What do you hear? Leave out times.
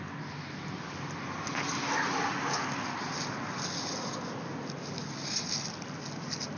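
A German shepherd gnawing on a wooden stick as she rolls in the grass: irregular clicks, cracks and crunching of wood in her teeth, with brief rustles.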